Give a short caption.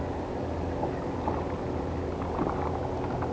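Steady engine hum throughout.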